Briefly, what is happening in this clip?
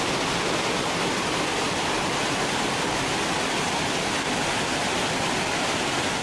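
Water overflowing the spillway of the 48.75 m Ponte Antoi dam and falling onto the rocks below: a steady, loud rush of falling water.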